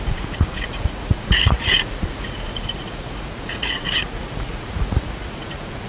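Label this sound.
scoop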